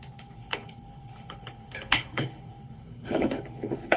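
A few soft clicks and knocks from a flat iron being handled and clamped on hair, over quiet room noise.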